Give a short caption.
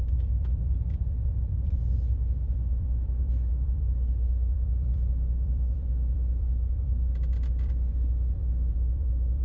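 MAN TGX 470 truck's straight-six diesel engine heard from inside the cab.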